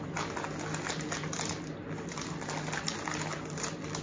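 Irregular faint crackles and crunches as a packet of crushed, seasoned dry ramen noodles is handled and the crunchy noodles are eaten.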